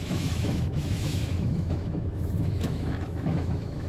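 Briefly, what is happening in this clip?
Vehicle engine idling with a steady low hum, heard from inside the cab.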